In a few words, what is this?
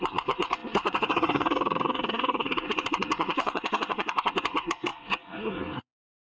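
electric spark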